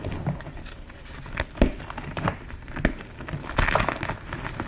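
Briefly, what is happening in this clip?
Green dyed, pasted gym chalk blocks being crushed: a continuous dry crunching and crumbling, dotted with sharper snaps as pieces break, a few of them louder.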